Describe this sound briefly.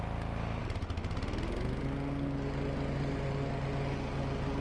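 Toro TimeMaster 30-inch push mower's engine running while mowing grass at a low cutting height.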